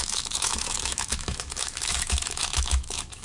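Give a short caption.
Trading card pack wrapper being torn open and crinkled by hand: a dense run of quick crackles.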